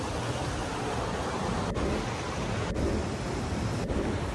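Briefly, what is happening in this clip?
Steady rush of water tumbling over rocks in a boulder-strewn river cascade.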